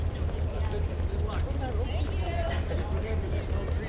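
Chatter of runners talking as they pass in a crowd, over a steady low rumble.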